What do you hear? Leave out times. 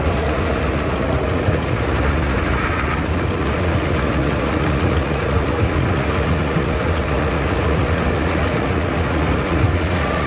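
X class diesel-electric locomotive's engine running steadily, heard from inside its cab, with a few steady tones held over the noise as the locomotive rolls slowly along the track.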